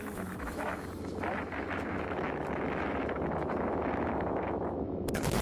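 Wind buffeting an outdoor microphone: a rough, crackling rumble that grows louder through the middle, cut off by a short, loud rush about five seconds in.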